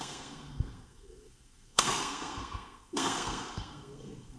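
Badminton rackets striking a shuttlecock during a rally, three sharp hits that echo briefly through the hall, with a dull thud of a footfall about half a second in.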